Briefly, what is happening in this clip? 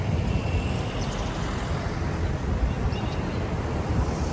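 Steady outdoor city noise.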